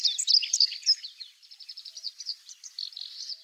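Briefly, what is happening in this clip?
Chestnut-eared bunting singing.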